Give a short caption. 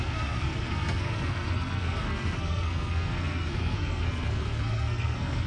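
Battered fritters deep-frying in a wok of hot oil, a steady sizzle over a continuous low, engine-like rumble.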